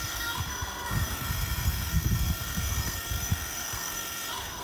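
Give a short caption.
Large remote-control excavator working hard ground, its motors whining steadily while the boom and bucket move, with irregular low knocks and scraping from the bucket in the dirt.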